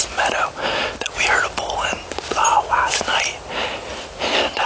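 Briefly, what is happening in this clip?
A man whispering close to the microphone in short phrases.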